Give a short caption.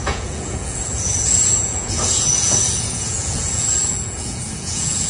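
Passenger train rolling slowly out of a station, heard from an open carriage doorway: a steady low rumble of wheels on the track with high squealing tones from the wheels.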